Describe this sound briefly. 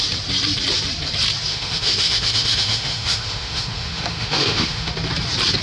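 Steady high-pitched hiss of outdoor ambience, with many scattered soft crackles and rustles and a low rumble underneath.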